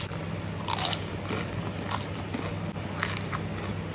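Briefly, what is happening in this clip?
Crisp fried chips being bitten and chewed close to the microphone: irregular crunches.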